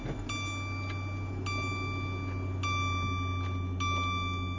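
Chrysler 300C SRT8's HEMI V8 idling steadily just after a push-button start, heard from inside the cabin. Over the idle, a dashboard warning chime repeats about once a second.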